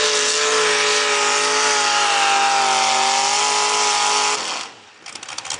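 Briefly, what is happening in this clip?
A pulling tractor's engine runs hard under load down the track. After a short break, a Chevrolet pickup pulling truck's engine runs at full throttle.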